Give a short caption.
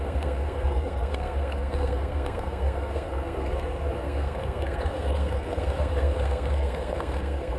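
Steady wind rumble on a handlebar-mounted action camera's microphone while riding in a bunch of road bicycles, mixed with tyre and drivetrain noise and a few faint clicks.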